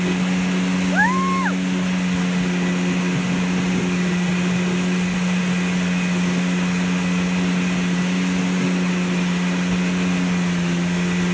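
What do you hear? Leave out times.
Tow boat's engine running steadily at speed, a low even hum over the hiss of the wake.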